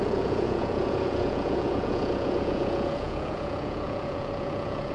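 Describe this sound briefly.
Caterpillar 416F backhoe loader's diesel engine running as it works.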